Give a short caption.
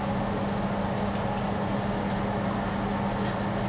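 Pieces of grouper deep-frying in a wok of hot oil, sizzling steadily over the low rumble of the kitchen range.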